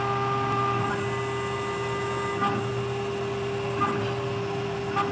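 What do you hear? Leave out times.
CNC engraving machine spindle running with a steady whine while its cutter engraves a steel plate.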